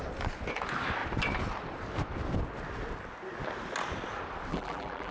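Ice hockey play heard from the goal: skate blades scraping and carving the ice, broken by several sharp clacks of sticks and puck.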